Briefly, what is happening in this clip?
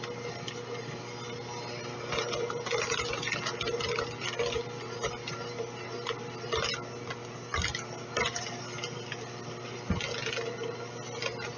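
Electric hand mixer running steadily, its beaters working flour into stiff cookie dough, with scattered clicks and knocks as the beaters hit the plastic bowl.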